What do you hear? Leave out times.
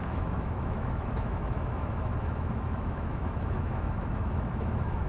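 Tractor engine and drivetrain running steadily under load while pulling a planter across a field, heard as a constant low rumble.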